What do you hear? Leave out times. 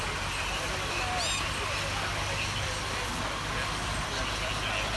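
Steady low hum of vehicle engines running at idle and passing traffic, with indistinct voices of people talking nearby.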